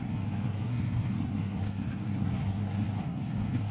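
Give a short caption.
Wood chipper's engine running steadily with an even low hum.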